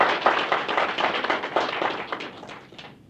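Audience applause in a lecture hall, many hands clapping at once, dying away about three seconds in.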